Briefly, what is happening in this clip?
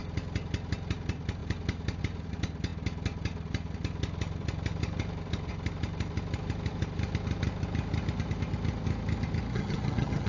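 Tractor engine running steadily with a fast, regular putter.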